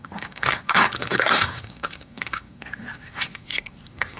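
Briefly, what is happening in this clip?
Printed plastic wrappers of a Zuru 5 Surprise Mini Brands capsule crinkling and tearing as they are peeled off by hand.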